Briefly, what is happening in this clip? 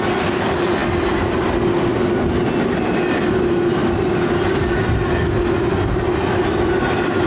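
Double-stack intermodal freight train's loaded well cars rolling past, steel wheels on rail making a loud, even rolling noise with a steady hum under it.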